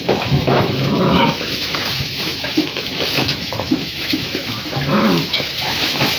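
Great Pyrenees puppies and their mother at play, giving scattered short whimpers amid rustling in straw bedding.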